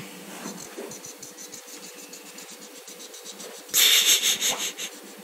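A felt-tip marker scribbling on a picture-book page in quick back-and-forth strokes, faint at first, then louder for about a second about three and a half seconds in, with one more short stroke near the end.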